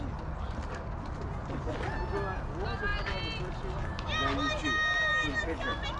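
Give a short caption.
Young girls' high-pitched voices calling out and cheering across a softball field.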